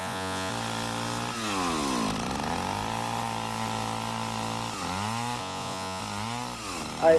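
Chainsaw running, its pitch sagging and recovering about one and a half seconds in and wavering again near the end as it cuts into the wood.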